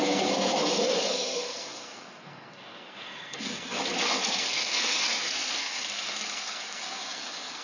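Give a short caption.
Two urinals flushed one after the other.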